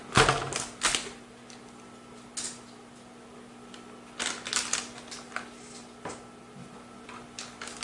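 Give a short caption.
Heatsink mounting pegs being handled and clamped down onto the motherboard: four clusters of sharp, rapid clicks and rattles.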